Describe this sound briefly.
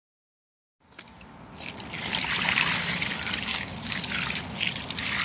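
Water poured from above onto two carp lying on a wet unhooking mat, splashing and trickling over the fish.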